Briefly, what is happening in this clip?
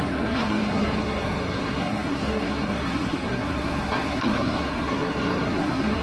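A Hitachi crawler excavator's diesel engine runs steadily and grows a little louder.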